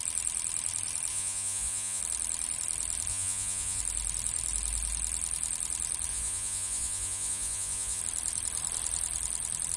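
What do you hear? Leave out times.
Four petrol fuel injectors pulsing on an injector test bench at 3 bar, a fast steady clicking with a high hiss of test fluid spraying into the cylinders, during a flow-equalisation test of a new Bosch injector against three used ones.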